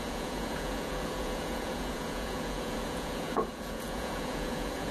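Steady background noise with a faint low hum, and one short click about two-thirds of the way through.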